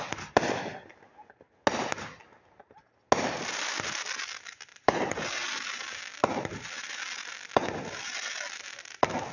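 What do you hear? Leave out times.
Aerial fireworks going off.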